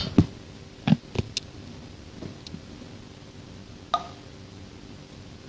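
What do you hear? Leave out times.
Scattered sharp knocks and clicks from handling.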